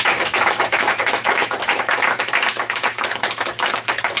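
A small audience applauding, many hands clapping quickly and unevenly.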